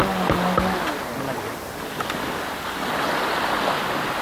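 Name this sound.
traction board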